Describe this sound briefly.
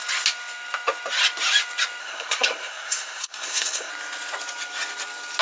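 Paintbrush scrubbing water-based acrylic paint onto door-screen mesh over plywood.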